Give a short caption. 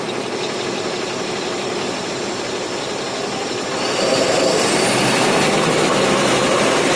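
A NABI 416.15 transit bus's Caterpillar C13 ACERT diesel engine runs quietly.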